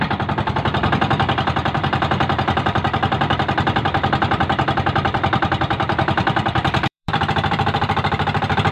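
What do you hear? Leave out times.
The small engine of a motorized bamboo outrigger fishing boat (bangka) running steadily under way while trolling, a loud, fast, even chugging.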